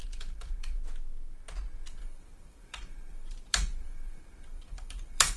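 Typing on a computer keyboard: irregular key clicks, with two louder keystrokes about three and a half seconds in and near the end.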